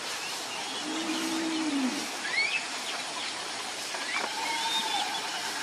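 Outdoor rural ambience over a steady hiss: a low drawn-out call lasting about a second near the start, then scattered short bird chirps and whistles, some rising quickly in pitch.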